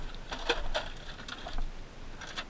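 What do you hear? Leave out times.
Several short bursts of clattering and crunching from loose rock and scrap metal being stepped on and handled, with scattered clicks between them.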